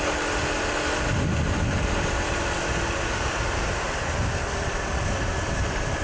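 Suzuki Shogun SP 125 cc motorcycle cruising at road speed, its engine running steadily under the rush of wind on a bike-mounted microphone. A brief louder swell about a second in.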